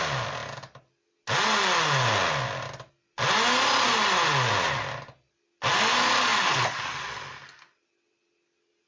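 Electric drill drilling a hole through a metal strip, run in four bursts of a couple of seconds each, the motor speeding up and then winding down each time the trigger is released.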